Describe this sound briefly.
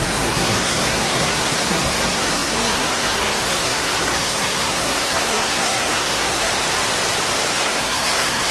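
Steady rain falling on a river's surface.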